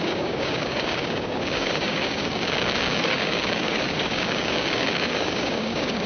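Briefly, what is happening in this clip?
BMW F800GS parallel-twin motorcycle engine idling quietly.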